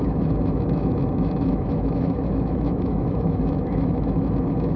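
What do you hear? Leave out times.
Steady aircraft cabin noise heard inside the passenger cabin: engine noise and rushing air with a low hum of several steady tones, unchanging throughout.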